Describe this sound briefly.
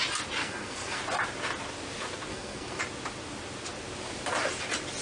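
Scattered light clicks and short crinkly rustles of plastic and thin sheet as hands handle the edge of an LCD TV panel in its frame.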